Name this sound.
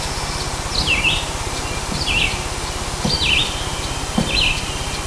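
bird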